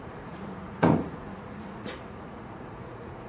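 A single sharp wooden knock about a second in, followed about a second later by a lighter click, over a faint low hum that stops with the click.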